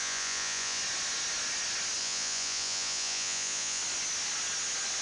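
Angle grinder with an abrasive cutting disc cutting through sheet iron, a loud, steady, unbroken grinding noise.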